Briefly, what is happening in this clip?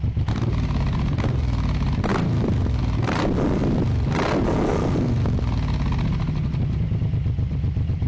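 Suzuki M109R's 1783 cc V-twin through a de-baffled exhaust, picked up by a phone held at the tailpipe.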